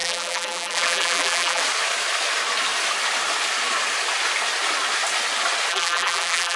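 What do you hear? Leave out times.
Steady rush of running or falling water.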